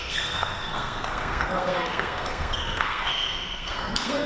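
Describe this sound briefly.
Table tennis ball being struck back and forth in rallies.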